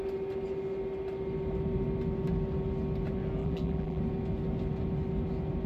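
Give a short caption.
Cabin noise of an Airbus A321 taxiing, heard from a window seat over the wing: a steady jet-engine rumble with a constant whine.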